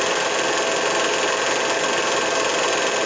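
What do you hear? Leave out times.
Steady mechanical hum with a constant hiss, unchanging throughout, with a few fixed whining tones in it.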